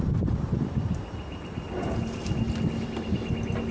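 Green Expert 1/3 HP submersible sump pump switching on under water: a faint steady motor hum comes in about a second or two in and keeps running. It sits over low wind rumble and a few knocks.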